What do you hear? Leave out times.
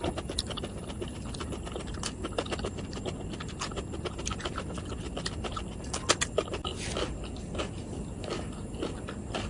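Close-up chewing and mouth sounds of a person eating rice and curry by hand, with many small sharp clicks and a few crunches scattered throughout.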